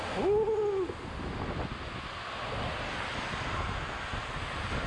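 Water rushing around an inner tube sliding down an enclosed water slide, a steady noisy rush. About half a second in, a rider gives a short 'whoo' that rises and then falls.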